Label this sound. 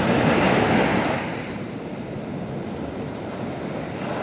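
ocean waves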